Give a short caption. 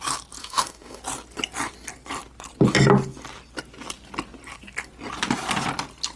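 Crispy deep-fried chicken skin being bitten and chewed: a rapid, irregular run of crisp crunches.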